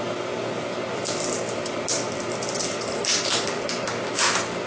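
Crisp red cabbage leaves being snapped and peeled off the head by hand: a few short, sharp cracks and crackles, the loudest about four and a half seconds in, over a steady low hum.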